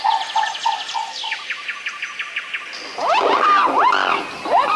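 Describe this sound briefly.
Swans calling.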